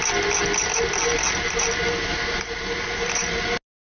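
Original-Odhner pinwheel mechanical calculator being hand-cranked through a multiplication: a quick run of sharp mechanical clicks, about four a second, then two separate clicks. The sound cuts off suddenly near the end.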